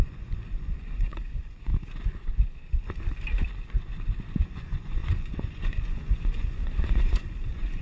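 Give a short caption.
Nukeproof Mega TR 275 full-suspension mountain bike riding down a wet grassy singletrack: a continuous rumble of tyres and rattling bike with frequent sharp knocks over bumps.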